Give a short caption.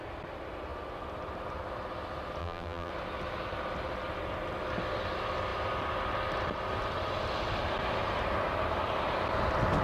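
Boeing 777-200 on final approach, its two GE90 turbofans making a steady jet drone with a thin whine in it, growing louder as the airliner comes in low over the runway.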